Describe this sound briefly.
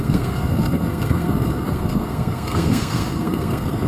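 Wind buffeting the microphone of a handlebar-mounted GoPro Hero 2 and road rumble from a bicycle riding along a city street: a loud, steady low rushing noise.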